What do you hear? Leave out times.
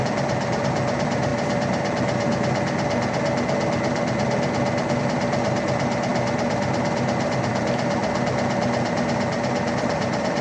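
Hajdú Energolux washing machine spinning, its electric motor running at a steady speed with an even hum and a steady whine over a mechanical rumble.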